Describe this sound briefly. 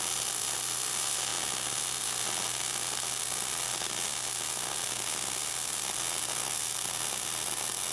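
MIG welding arc running steadily with a dense crackle while a pass of a multi-pass weld is laid around a hydraulic cylinder rod eye.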